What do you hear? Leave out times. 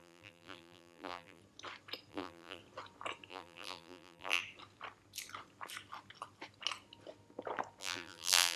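Biting and chewing of a crunchy fried taco-like shell with chicken filling (Burger King Crunchy Chicken Volcano): a run of irregular crisp crunches, with several louder bites among them.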